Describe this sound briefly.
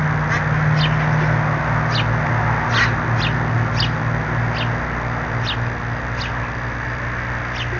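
Birds giving short chirps, repeated irregularly, over a steady low hum.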